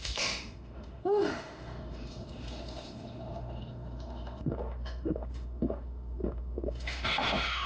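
Aluminium beer can snapped open with a sharp crack and hiss, then beer poured into a glass, fizzing and glugging out of the can in a run of about six short glugs. A loud breathy exclamation near the end.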